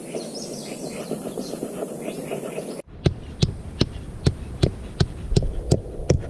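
About two and a half seconds in, a hatchet starts pounding a tent peg into the ground: about nine sharp, evenly spaced strikes, a little over two a second.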